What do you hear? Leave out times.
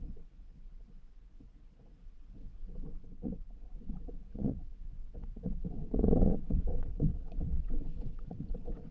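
Water splashing and sloshing against an open canoe, with many knocks and thumps on the hull as a swimmer hauls himself back into the boat over the side.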